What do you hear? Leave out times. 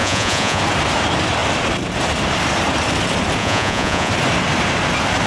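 Freight train of double-deck car-carrier wagons loaded with cars rolling past, a steady rumble of wheels on rail, mixed with wind buffeting the microphone.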